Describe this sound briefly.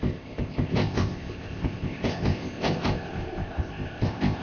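A JR East E233 series 0 electric train pulling into a station.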